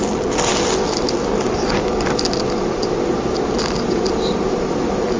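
Thin clear plastic bag crinkling in quick, irregular rustles as hands unwrap a suction-cup mount from it.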